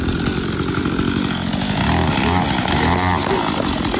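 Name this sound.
chainsaw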